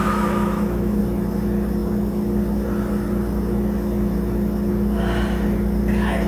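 A steady low hum held at a few fixed pitches, unchanging throughout.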